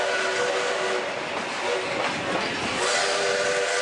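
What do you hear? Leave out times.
Passenger train rolling along with its wheels clicking over the rail joints, while the steam locomotive's whistle blows several steady tones at once in long blasts.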